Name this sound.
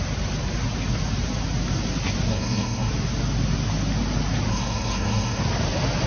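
insects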